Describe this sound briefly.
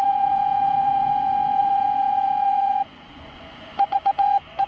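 2.4 GHz amateur radio beacon heard through a transceiver's speaker: a single steady tone keyed on and off in Morse-code dots and dashes.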